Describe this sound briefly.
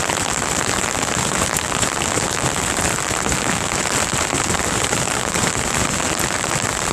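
Steady rain falling on wet paving stones and tree leaves, a dense hiss full of separate drop hits.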